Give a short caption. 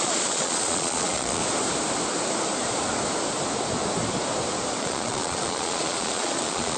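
Shirahige Falls and the stream below: a steady, unbroken rush of falling water.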